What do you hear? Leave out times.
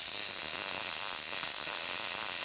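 MIG welding arc crackling steadily as a 3/8-inch steel flat bar is welded to an angle-iron frame.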